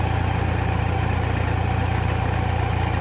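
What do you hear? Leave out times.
Engine of a homemade telehandler running steadily at idle just after starting.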